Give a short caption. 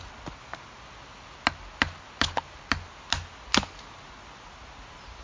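Anglo Arms 7-inch laced knife chopping into a green wooden stick, trimming branch stubs off a spear shaft.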